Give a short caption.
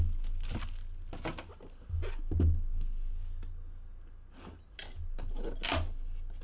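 Clear plastic wrap being torn and crinkled off sealed trading-card boxes.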